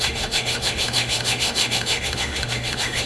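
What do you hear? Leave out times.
Steel pivot burnisher rubbing on the pivot of a Hamilton 992 escape wheel turning in a Jacot tool, driven back and forth by a bow.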